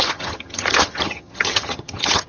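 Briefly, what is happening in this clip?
Pink slime with small beads and sliced charms mixed in, stretched, pulled apart and kneaded by hand.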